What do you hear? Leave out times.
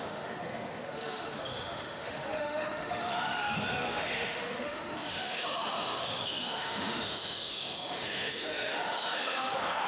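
Basketball game sounds in an echoing gym: a basketball bouncing on the court, sneakers squeaking, and players' voices calling out.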